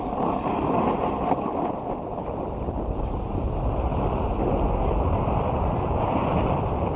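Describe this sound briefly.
Wind rushing over an action camera's microphone during a snowboard run down a packed-snow slope, mixed with the board sliding and scraping over the snow.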